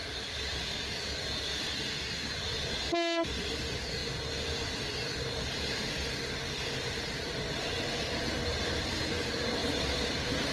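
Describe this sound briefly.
Train running sound: a steady rumble and rail noise.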